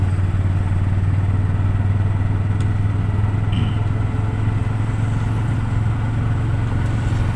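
Steady engine and road noise of a moving vehicle cruising along a paved road: a constant low hum under an even rushing noise.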